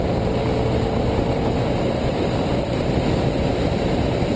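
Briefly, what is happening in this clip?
2009 BMW R1200GS flat-twin engine running at a steady cruising speed, mixed with wind rushing over the microphone and a constant rattle from the loose, broken camera mount.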